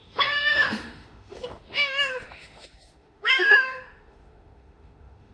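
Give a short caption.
Domestic cat meowing.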